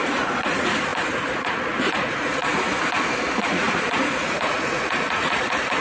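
Paddle applicators of an electromagnetic muscle-stimulation (EMS body-sculpting) machine clicking sharply with each magnetic pulse against the belly: about two clicks a second, quickening to about four a second a little past halfway.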